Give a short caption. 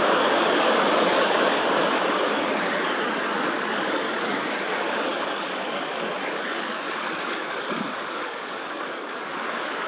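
Sea waves washing onto a stony shore.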